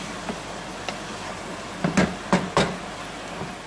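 A spoon stirring minced meat in a metal pot, knocking against the pot's side: two light knocks in the first second, then three loud knocks in quick succession about two seconds in, over a steady hiss.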